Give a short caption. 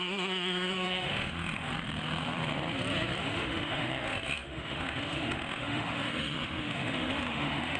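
Several off-road motorcycle engines running hard on a race course, revving up and down as the bikes ride past, over a steady mix of engine noise.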